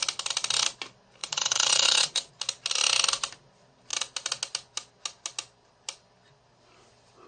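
Plastic reel of an open VHS cassette turned by finger to wind in slack tape, its toothed rim ratcheting in three quick runs of rapid clicks, then a few single clicks.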